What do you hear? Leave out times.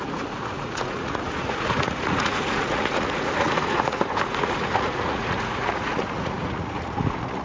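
Wind buffeting an outdoor camera microphone.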